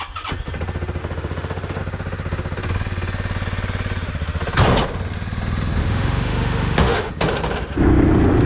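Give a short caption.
ATV (four-wheeler) engine running.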